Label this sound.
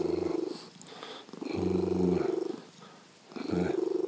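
cat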